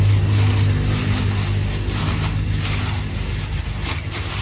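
A hand in a plastic bag kneading and squeezing sliced pork loin with spices and oil in a steel bowl: plastic crinkling and wet squelching in irregular strokes. A low hum fades out over the first second or two.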